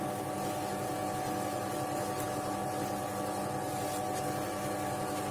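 Scheppach DP19 Vario drill press running steadily at its 630 rpm setting with the bit clear of the work: an even motor and spindle hum made up of several steady tones.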